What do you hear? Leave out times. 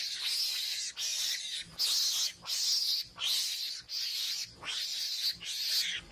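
Mongoose calls from a hunting lure recording.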